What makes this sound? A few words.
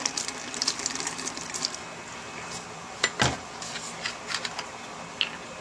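liquid pouring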